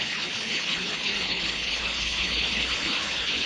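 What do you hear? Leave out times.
Steady hiss of rain falling on a wet road.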